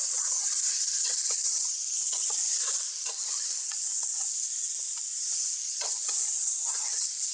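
Chicken pieces sizzling in hot oil in a pressure cooker while being stirred with a metal ladle, which scrapes and knocks against the pot many times. The chicken is being lightly browned with onion and spices before water goes in.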